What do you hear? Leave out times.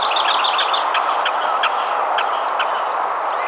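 Black-tailed prairie dog alarm calls.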